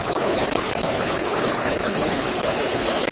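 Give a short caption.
Steady hiss of a gas torch heating a tube-to-plate joint for brazing.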